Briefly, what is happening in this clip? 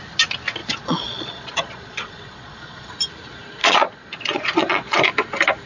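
Scattered light clicks and taps of pliers and hand tools on hose clamps and fittings in an engine bay.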